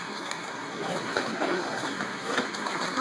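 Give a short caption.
Hailstones pelting down hard and without letup, a dense clatter of countless small impacts on the ground and a parked pickup truck.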